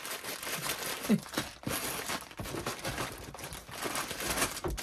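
Sealed plastic bags of Lego pieces crinkling as they are handled, with paper instruction booklets and pamphlets shuffled, in a continuous crackle with short pauses.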